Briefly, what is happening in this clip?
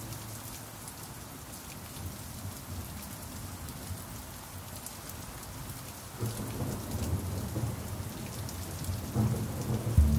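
Steady rain falling on a surface.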